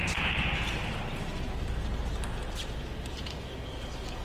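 A last sharp clap about a third of a second in, then the steady low rumble of a crowd in a large hall, slowly fading.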